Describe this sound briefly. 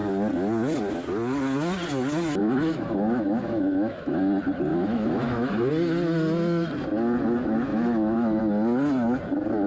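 Yamaha YZ85 two-stroke dirt bike engine being ridden hard, its revs rising and falling again and again as the throttle is worked on and off.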